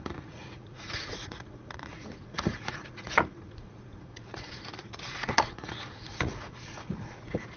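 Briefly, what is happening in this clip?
Sheets of printed scrapbook paper from a Prima Marketing A4 paper pad being handled and leafed through: soft rustling and sliding with scattered crisp snaps of stiff paper.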